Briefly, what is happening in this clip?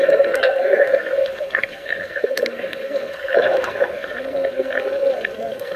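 Muffled underwater sound from a camera held under shallow sea water: a steady dull wash of moving water with scattered faint clicks and indistinct, muffled voices from above the surface.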